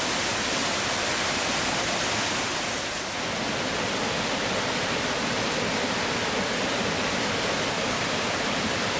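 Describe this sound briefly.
Small waterfall and stream cascading over rocks, a steady rush of water.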